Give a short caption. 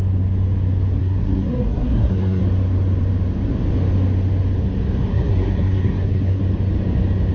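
Cessna Caravan seaplane's single turboprop engine and propeller droning steadily, heard inside the cabin during the takeoff run from the water and climb-out.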